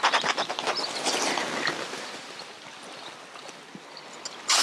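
Clothing rubbing on a body-worn microphone as the torso twists: a quick run of scratchy clicks in the first second and one short loud swish near the end, over faint lapping lake water.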